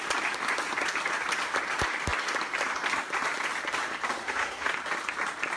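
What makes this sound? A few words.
applause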